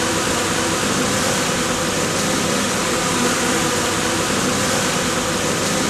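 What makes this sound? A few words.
honeybee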